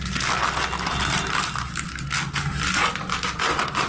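Small scissors snipping through a foil snack packet, a run of short crackly snips mixed with the rustle of the wrapper being held and turned.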